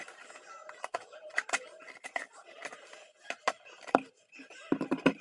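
A thin clear plastic bottle being handled: irregular clicks, crackles and light knocks of the plastic, with a cluster of duller thumps about four and a half seconds in.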